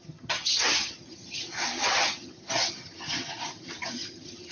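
Crinkling and rustling of a padded paper mailer being pulled open, with a plastic bag of screws handled, in several short bursts.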